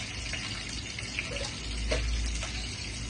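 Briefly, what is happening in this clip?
Peeled hard-boiled eggs frying in a little oil: a steady gentle sizzle with a few small crackles.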